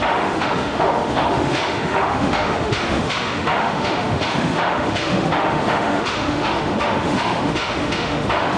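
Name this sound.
packaging machine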